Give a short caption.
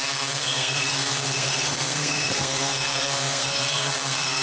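Multirotor drone's electric motors and propellers humming steadily.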